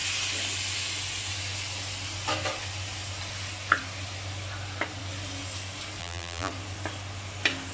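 Marinated chicken pieces tipped into a hot stainless-steel pan of sautéed onion and garlic set off a sizzle. Then a wooden spatula stirs and knocks against the pan with scattered sharp clicks. A steady low hum runs underneath.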